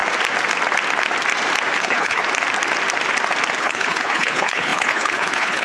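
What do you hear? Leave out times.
Audience applauding steadily, a dense clapping that keeps up at an even level.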